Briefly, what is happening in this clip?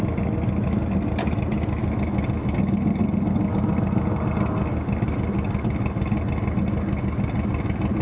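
Corvette Stingray's V8 engine idling steadily with a low rumble while the car sits stationary.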